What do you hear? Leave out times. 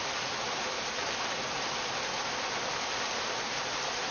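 Artificial waterfall: a single column of water pouring from a concrete spout and splashing into a pool, a steady rushing that does not change.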